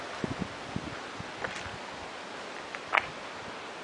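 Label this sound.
street ambience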